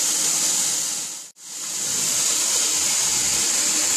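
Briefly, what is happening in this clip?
Belt grinder grinding the bevel of a forged steel blade: a steady hiss of steel against the abrasive belt.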